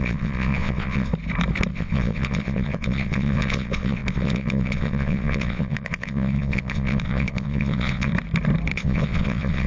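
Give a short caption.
Wind buffeting and rumble on a bike-mounted action camera's microphone as a mountain bike rides fast down forest singletrack, with rattles and knocks from the bike over the rough trail. It starts quieter and patchy.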